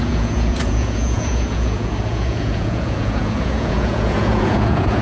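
Steady low rumble and hiss of outdoor background noise, with a faint click a little under a second in.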